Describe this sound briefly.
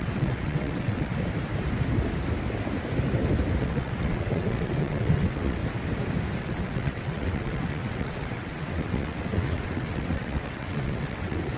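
Heavy rain pouring steadily onto a metal roof: a dense, unbroken hiss with a low, shifting rumble underneath.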